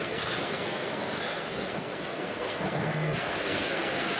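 Sea surf washing onto the beach, with wind buffeting the microphone; a short low hum about three seconds in.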